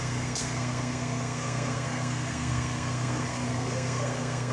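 Steady low mechanical hum, with one sharp click about half a second in.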